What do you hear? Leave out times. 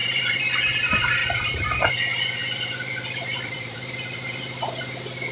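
Sawmill bandsaw running without a log in the cut, a steady hum with a high whine from the blade.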